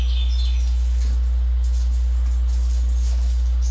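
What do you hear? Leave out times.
Recorded birdsong playing from bird videos on the screens: short bursts of chirping and twittering that come and go several times, over a steady low hum.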